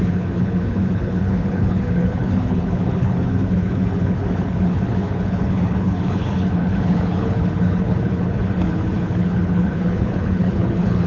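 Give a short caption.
Steady running noise of an ED4M electric multiple unit heard from inside a passenger car: a low rumble of wheels and running gear on the rails.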